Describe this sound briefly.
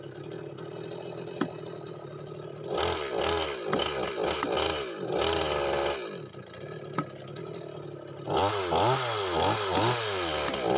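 Petrol chainsaw running at low speed with a few brief revs.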